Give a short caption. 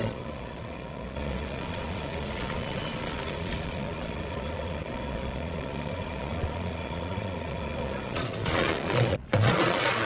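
A steady low roar runs throughout.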